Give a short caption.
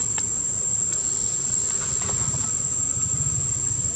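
Steady high-pitched insect drone.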